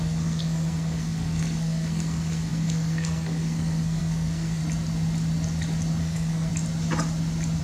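Baby macaque chewing a soft sweet snack, with faint scattered wet smacking clicks over a steady low electrical hum, and a short rustle near the end.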